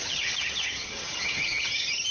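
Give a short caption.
Rainforest ambience: many short, high chirping calls, most of them falling in pitch, over a steady high hiss.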